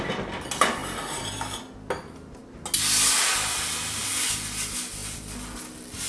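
Metal tongs clattering and clinking against a small preheated stainless steel bowl on the open oven door. About two and a half seconds in, hot water poured into the hot bowl hisses loudly for about two seconds, raising steam for baking the bread.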